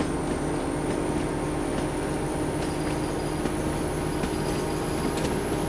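Narrow-gauge diesel locomotive running at speed, heard close up from the coach behind it: a steady engine drone over wheel and rail rumble, with a thin steady high whine above.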